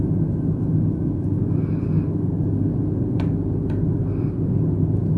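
Steady low rumble of background noise, with two faint light clicks about three and a half and four seconds in as the phone's ribbon-cable connectors are pressed home.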